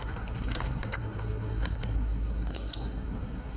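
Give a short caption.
Small travel dominoes clicking and tapping as they are set down one by one and lined up on a surface, with irregular light clicks throughout.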